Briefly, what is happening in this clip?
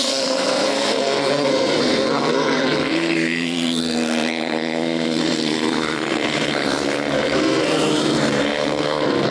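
Supermoto racing motorcycles at high revs, their engines rising and falling through the gears as the bikes race past.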